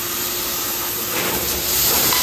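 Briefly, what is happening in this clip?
20 kW fiber laser cutting machine cutting 20 mm mild steel with compressed air as the assist gas: a steady hiss and rush of air and cutting.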